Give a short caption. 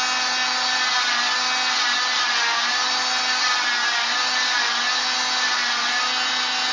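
Oscillating cast saw with a dust-extraction hose cutting through a fiberglass cast, running as a steady whine over a hiss, its pitch wavering slightly as the blade works into the cast.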